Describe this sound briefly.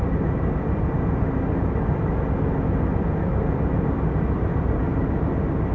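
Amtrak GE P42DC diesel-electric locomotive idling with a steady hum.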